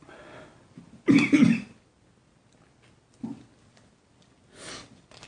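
A man coughs once, loudly, about a second in, with a few much fainter throat and breath sounds before and after; the cough is brought on by the heat of the superhot chile pepper he is eating.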